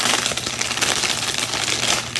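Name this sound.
plastic bag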